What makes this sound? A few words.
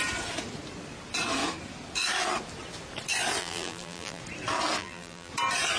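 ladle stirring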